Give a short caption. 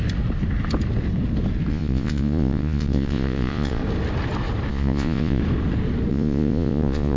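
Wind buffeting the microphone on a mountain bike ride, a loud steady rumble, with scattered clicks and rattles from the bike over rough trail.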